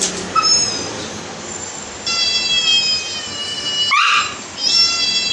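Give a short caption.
Recorded cat meows and high kitten mews played through a phone's small speaker: a long string of short calls.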